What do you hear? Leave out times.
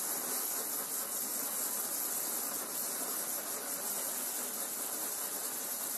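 Gas welding torch flame burning with a steady hiss while aluminium body panels are welded.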